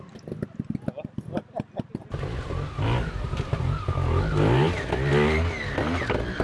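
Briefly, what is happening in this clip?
Trials motorcycle engine revving in bursts, its pitch rising and falling.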